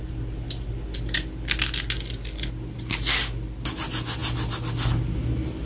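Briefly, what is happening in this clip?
Utility knife blade scraping and scoring lines into a small white piece, in repeated short strokes.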